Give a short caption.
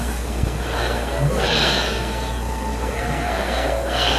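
Slow, soft breathing close to the microphone.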